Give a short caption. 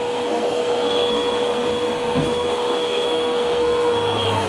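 Bosch Aquatak 125 electric pressure washer running and spraying a jet of water, its motor and pump giving a steady whine over the hiss of the spray.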